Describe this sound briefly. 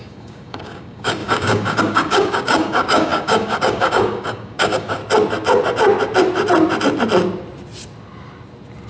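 Hand rasp filing the sawn edge of a melamine panel in three bouts of rapid strokes, fine-tuning a scribed cut to fit around a molding.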